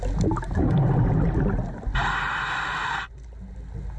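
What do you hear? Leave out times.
Scuba diver breathing through a regulator underwater.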